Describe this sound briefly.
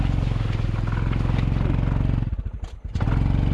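Motorcycle engine running steadily.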